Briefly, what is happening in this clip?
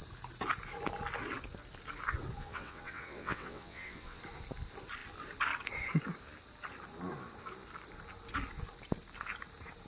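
A herd of water buffaloes walking on a dirt lane, with scattered hoof steps and knocks. A steady high insect buzz runs underneath.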